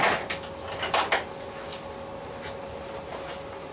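An ATV battery being picked up and set in place: a few knocks and scrapes in the first second and a half, the loudest about a quarter second in. After that only a faint steady hum remains.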